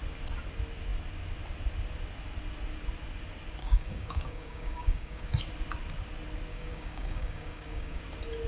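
Computer mouse button clicks: about a dozen short, sharp clicks at irregular intervals, some in quick pairs, over a faint steady hum.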